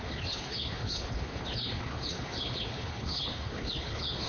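Small birds chirping: short, high, falling chirps, about three a second, over a faint low background.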